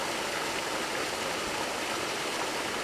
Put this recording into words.
Barrage de Thurins, Jeté du barrage dans le Garon